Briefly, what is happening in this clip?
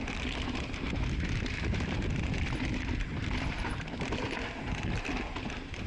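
Mountain bike being ridden along a dirt trail: tyres rolling over the ground with frequent clatter and knocks from the bike, and wind rumbling on the microphone.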